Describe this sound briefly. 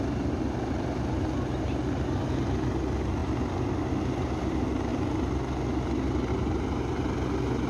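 Large twin-turbine helicopter running on the ground with its rotors turning: a loud, steady turbine whine and rotor noise that holds even and unchanging throughout.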